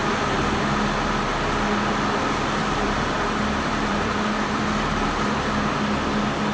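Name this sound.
machine hum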